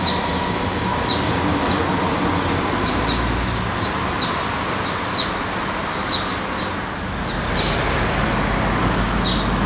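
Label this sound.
diesel locomotive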